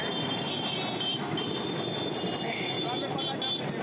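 Steady mechanical grinding noise with a thin, high squeal running over it.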